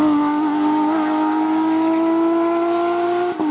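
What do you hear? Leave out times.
Porsche 911 GT3 rally car's flat-six engine revving hard on a stage, its pitch climbing through each gear and falling on lifts and downshifts.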